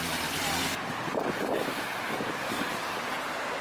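Datsun 510 sedan driving slowly away at low revs, its engine note steady and then fading out about a second in. After that come faint background voices.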